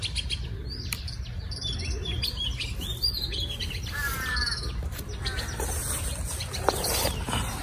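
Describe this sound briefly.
Small birds chirping and calling, many short calls overlapping throughout, over a steady low rumble.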